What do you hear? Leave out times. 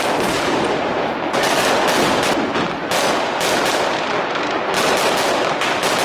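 Fireworks crackling and banging in a rapid, unbroken barrage of sharp pops, dense like machine-gun fire.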